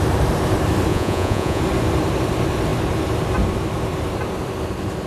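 Steady vehicle and traffic noise with a low rumble and a faint steady hum, slowly fading out toward the end.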